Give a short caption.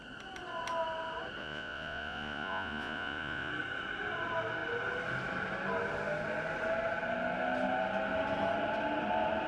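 Inside an E233-series electric motor car.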